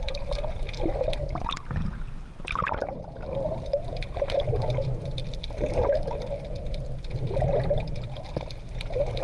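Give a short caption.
Sea water gurgling and splashing around a GoPro camera on an open-water swimmer.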